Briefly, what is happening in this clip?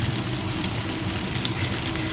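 Masala-stuffed green chillies sizzling steadily in shallow oil in a frying pan over a medium-low gas flame. A few clicks of the turning utensil against the pan come through.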